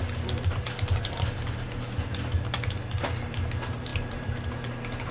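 Typing on a computer keyboard: quick, irregular key clicks, over a steady low electrical hum.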